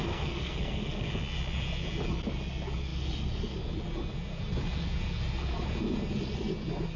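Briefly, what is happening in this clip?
Motorboat engine running steadily at trolling speed: a low, even hum with a hiss of wind and water over it.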